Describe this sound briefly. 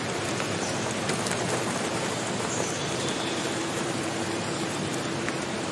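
Steady rush of running water from a small waterfall and a shallow stream pouring over rocks.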